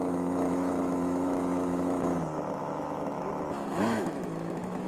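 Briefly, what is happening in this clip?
ASP .52 two-stroke glow (nitro) model aircraft engine running steadily just after being spun up with an electric starter.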